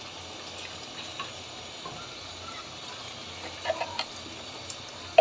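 Chicken rezala gravy simmering in a pot on a gas burner: a low steady bubbling hiss with small scattered pops. A few louder short clinks come about three and a half seconds in and again just before the end.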